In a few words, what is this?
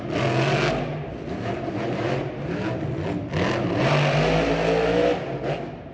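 monster truck engine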